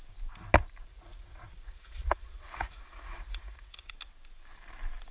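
Paintball markers firing: a few scattered sharp pops, the loudest about a second in and two more between two and three seconds in, then a quick run of fainter clicks near four seconds, over a steady low rumble.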